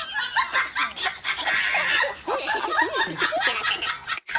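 A person laughing in short chuckles, with scattered light clicks and a brief gap in the sound near the end.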